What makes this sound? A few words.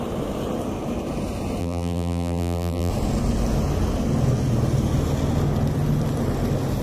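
blowtorch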